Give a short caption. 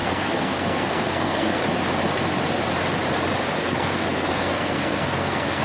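Rain-swollen floodwater rushing steadily.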